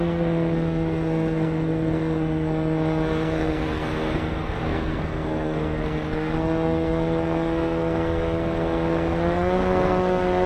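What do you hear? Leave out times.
Electric motor and propeller of a ParkZone Stinson Reliant RC plane in flight, heard from a camera mounted on the plane, with heavy wind rush over the microphone.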